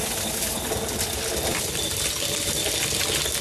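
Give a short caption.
Hand-turned stone quern grinding dried corn kernels: a continuous rough grating of stone on stone with grain crunching between them.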